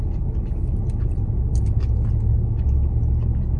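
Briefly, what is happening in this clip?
Steady low rumble inside a parked car's cabin, with a few faint small clicks.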